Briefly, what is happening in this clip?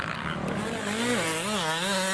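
Two-stroke dirt bike engine revving high and hard.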